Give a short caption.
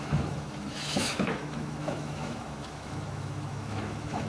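Steady low mechanical hum with a few sharp knocks and rattles.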